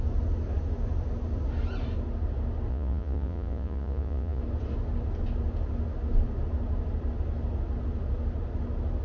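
Diesel multiple-unit train idling at a platform, heard from inside the carriage as a steady low rumble with a constant hum. There are two knocks right at the start and a single thump about six seconds in.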